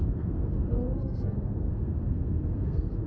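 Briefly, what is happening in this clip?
Airliner cabin noise in flight: a loud, steady low rumble of engines and rushing air that goes on without a break.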